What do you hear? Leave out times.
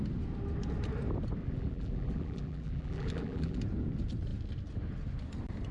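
Wind buffeting the microphone over the rumble of a mountain bike's tyres rolling on a dirt trail. Scattered clicks and rattles come from gravel and the bike itself.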